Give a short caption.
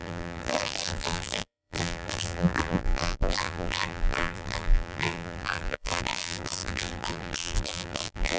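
Sharp wooden clicks and snaps from thin laser-cut plywood pieces of a ROKR LK502 mechanical puzzle box being handled and pressed together. They come in quick, irregular runs, broken by a few short silences.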